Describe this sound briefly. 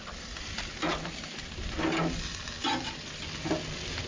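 Jerk chicken sizzling over charcoal on a drum grill, with a metal spatula clicking and scraping against the mesh grate as the pieces are turned.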